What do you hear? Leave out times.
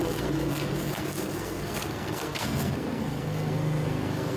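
Chef's knife slicing carrot, cucumber and red chilli on a plastic cutting board: a run of quick, uneven taps as the blade strikes the board, over a steady low hum.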